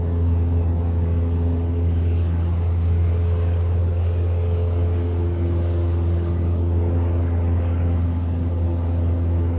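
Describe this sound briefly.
Single-engine piston airplane's engine and propeller droning steadily, heard from inside the cockpit: a loud, deep, continuous hum with higher steady tones that shift now and then.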